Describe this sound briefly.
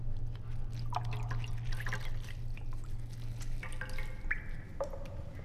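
Water dripping and trickling into a basin as a wet cloth is squeezed out by hand: scattered small drips and plinks, some falling in pitch.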